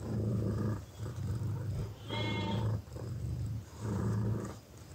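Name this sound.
cat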